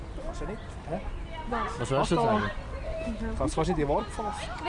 Aareschwimmer.innen, Ausstieg aus dem Fluss im Marzilibad, Temperatur der Aare 16 Grad, Aussentemperatur 21 Grad, Es ist so kalt, dass die Arme und Beine nicht mehr spürbar sind